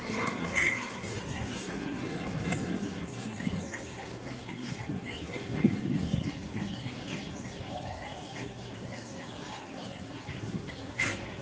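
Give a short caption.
Small birds chirping on and off over a steady outdoor background, with a few sharp clicks.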